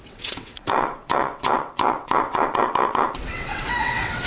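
Kitchen knife chopping garlic cloves on a wooden cutting board: a run of quick, regular strokes that speed up, then stop a little over three seconds in.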